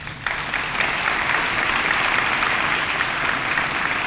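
Audience applauding, the clapping starting about half a second in and then holding steady.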